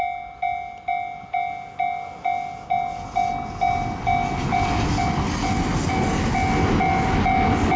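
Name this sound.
level crossing alarm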